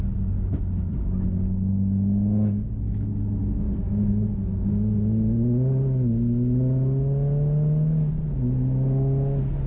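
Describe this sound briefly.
Nissan Juke's engine under hard driving on a race track, accelerating and easing off again and again. The engine note climbs in pitch several times and falls away between the climbs.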